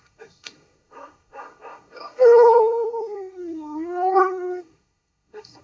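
Siberian husky giving a few short whining calls, then one long howl about two and a half seconds in that slides slowly down in pitch and lifts a little just before it stops, lasting about two and a half seconds.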